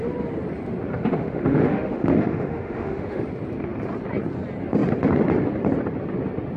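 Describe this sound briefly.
Aerial fireworks display, an irregular, continuous run of booms and crackling bursts.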